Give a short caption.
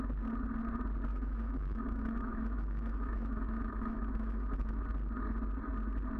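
Wind rushing over the microphone of a handlebar-mounted camera and bicycle tyres rolling on asphalt: a steady, loud noise with a constant hum.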